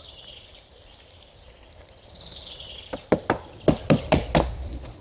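About seven sharp chopping strokes of a hand-held blade biting into a green, leafy branch, coming in quick succession in the second half, the last few the loudest.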